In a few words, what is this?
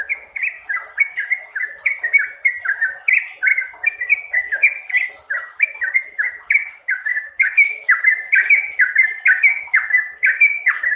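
bulbul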